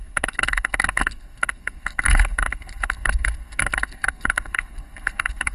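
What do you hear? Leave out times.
Cyclocross bike rattling and jolting over a rough dirt singletrack, picked up by a camera mounted on the handlebars, with tyre noise and wind buffeting.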